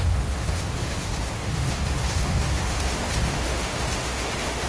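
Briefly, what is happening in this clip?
Heavy rain pouring steadily onto leaves.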